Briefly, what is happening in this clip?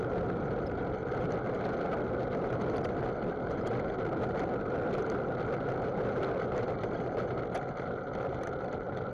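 Loud, steady rushing rumble of a mountain bike ridden along a dirt singletrack, as picked up by the rider's own camera: wind over the microphone mixed with tyre noise and small rattles over the bumps.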